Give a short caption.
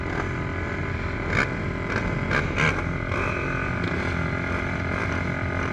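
Several 450-class racing ATV engines idling together, close to the microphone, with a steady, even note and scattered short sharp clicks.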